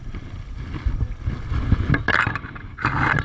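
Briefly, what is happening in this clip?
Wind rumbling on the camera's microphone, with scattered knocks and scrapes of camera handling and movement over streamside rocks.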